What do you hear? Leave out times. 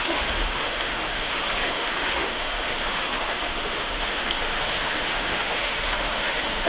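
Shallow forest creek flowing, a steady rush of water.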